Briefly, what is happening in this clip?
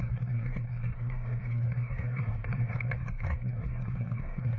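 Steady riding noise from a camera mounted on the back of a moving two-wheeler on a paved path: a constant low hum with road and wind rumble, and a few light knocks from bumps.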